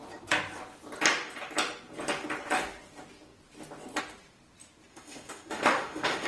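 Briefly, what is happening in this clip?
Small steel trap chain clinking and rattling in irregular bursts as it is handled and rubbed with wax, with a couple of brief pauses.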